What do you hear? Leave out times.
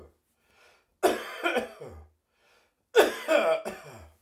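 A person coughing in fits, each fit a quick run of several coughs: five strong fits and a weaker one between the first two. The cough is turning slightly phlegmy.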